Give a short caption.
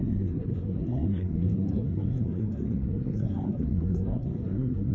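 Steady low rumble of an airliner's engines heard inside the passenger cabin, with the aircraft stopped on the taxiway and the engines at idle. Faint indistinct voices sit underneath.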